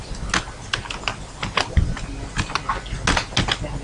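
Computer keyboard typing: irregular, fairly soft keystrokes, with a quick run of louder ones a little over three seconds in.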